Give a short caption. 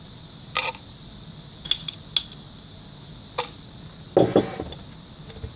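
A metal spoon clinking against a glass jar and tapping inside a stainless-steel mug as coffee is spooned in: a scattering of light, separate clinks.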